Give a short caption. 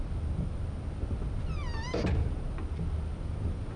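A door opening and closing on a squeaky hinge.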